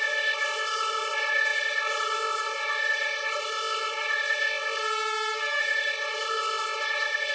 Finally the well known sound of a fire truck siren going.
Hosingen, Einsatzzentrum, Feuerwehrsirene
Schließlich das allseits bekannte Geräusch des Martinshorns.
Hosingen, centre d'intervention, sirène d'un camion de pompiers
Et enfin, le bruit bien connu de la sirène d’un camion de pompiers qui part.